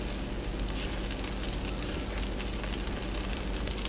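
Butter melting in a hot nonstick frying pan, sizzling faintly with a fine crackle.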